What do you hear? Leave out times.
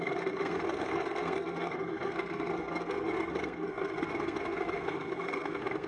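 Volvo 240 estate banger race car's engine running hard under racing, heard from inside the stripped cabin, its pitch rising and falling as the driver works the throttle.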